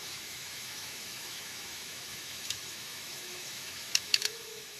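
Small sharp clicks of a screwdriver tip against a diecast toy car's plastic base: one click about halfway through, then three in quick succession near the end, over a steady hiss.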